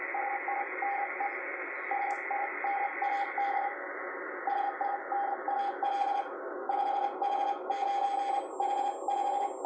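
Morse code (CW) signal received on a shortwave transceiver on the 40-metre band: a single steady beep tone keyed on and off in dots and dashes over band hiss. About six and a half seconds in, as the IF shift is turned up, the hiss turns brighter and a faint high whistle glides downward.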